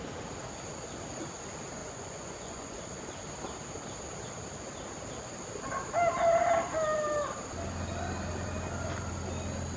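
A rooster crows once, about five and a half seconds in, over a faint steady high-pitched tone.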